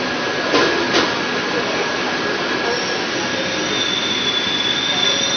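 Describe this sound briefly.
Madrid Metro Line 5 train running through a tunnel, heard from inside the car.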